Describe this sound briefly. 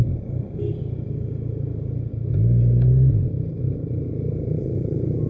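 Motorcycle engine running as the bike rides along, heard from a helmet-mounted camera, with a steady rushing noise underneath.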